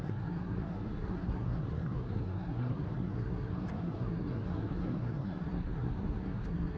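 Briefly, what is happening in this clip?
Steady cabin noise of a 2022 Fiat 500 1.0 Hybrid cruising at highway speed: a low drone from its three-cylinder engine under road and tyre noise from its R15 Kumho all-season tyres.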